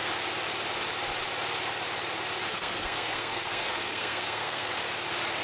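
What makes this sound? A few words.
tractor engine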